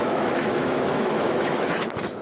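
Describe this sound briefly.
Miniature kiddie-ride train rattling and clattering along its narrow track, heard from one of its cars.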